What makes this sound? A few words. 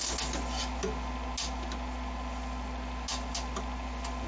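lathe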